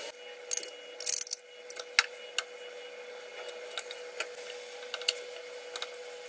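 Wooden spatula spreading jam over a baked cheesecake, tapping and scraping against the glass baking dish in a series of sharp clicks, the loudest about a second in. A steady hum runs underneath and cuts off near the end.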